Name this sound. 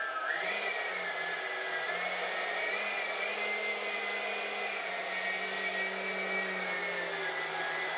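ducted fan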